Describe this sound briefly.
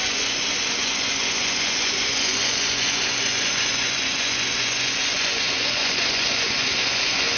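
Lego Technic plastic gear train of a three-speed gearbox running under a Power Functions electric motor: a steady whir of meshing gears over a constant motor hum.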